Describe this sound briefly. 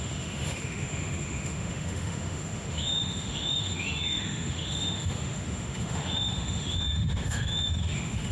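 Wild birds calling over outdoor ambience.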